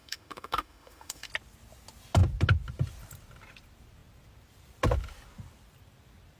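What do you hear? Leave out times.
Wind on the microphone with a few loud knocks and rattles. After an abrupt cut come scattered small clicks and knocks of a plastic squeeze bottle and a small glass being handled inside a car.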